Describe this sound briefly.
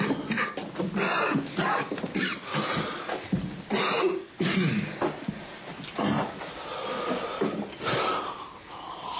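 Repeated coughing in irregular fits, with throat-clearing and hard breathing between, from smoke breathed in during a fire.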